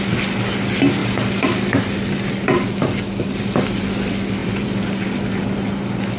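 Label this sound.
frying food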